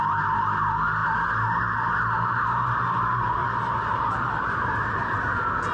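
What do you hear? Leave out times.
Emergency vehicle siren sounding a wail.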